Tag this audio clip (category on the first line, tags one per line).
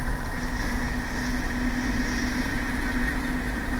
Soundscapes > Nature
alice-holt-forest
phenological-recording
sound-installation
weather-data
nature
raspberry-pi
data-to-sound
artistic-intervention
field-recording
modified-soundscape